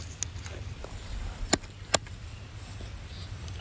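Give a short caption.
Raw T-bone steaks being handled and set down on a wooden cutting board, with a few sharp taps and knocks of meat and bone on the wood over a steady low rumble.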